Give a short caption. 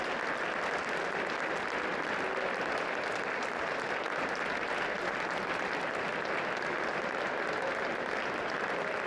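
Audience applauding.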